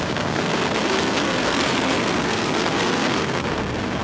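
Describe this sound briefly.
Loud, steady wind rushing over the camera microphone during a tandem skydive.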